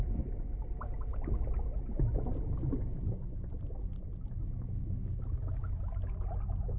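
Underwater bubbling and gurgling over a low, steady drone.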